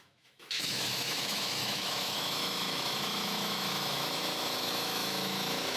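Electric demolition hammer breaking up a concrete floor, starting about half a second in and then hammering steadily and loudly with its chisel bit in the concrete.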